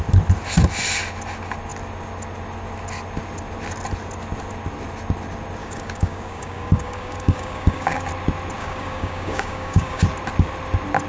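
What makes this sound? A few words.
scraping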